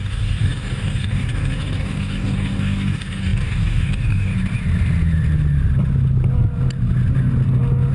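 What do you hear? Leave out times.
Race car engine heard onboard at racing speed, climbing in pitch as it accelerates.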